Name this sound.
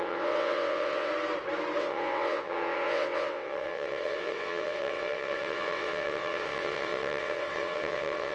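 steam whistle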